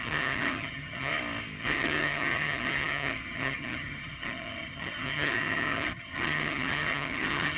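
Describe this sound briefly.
Yamaha YZ450F four-stroke single-cylinder motocross engine, heard from on board while riding. The engine revs up and down over and over.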